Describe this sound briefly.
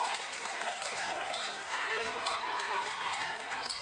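Basketball game sounds in a gymnasium: the ball bouncing on the hardwood floor and sharp impacts from the court, under continuous overlapping chatter of spectators.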